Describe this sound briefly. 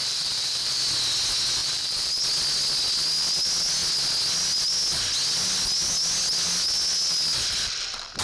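Small drone's motors and propellers whining loudly close to the onboard camera's microphone, the pitch stepping up and down as the throttle changes.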